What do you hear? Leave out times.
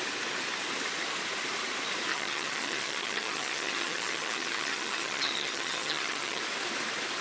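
Small woodland stream running over rocks in a little cascade: a steady babble of water. A few brief high chirps sound faintly above it.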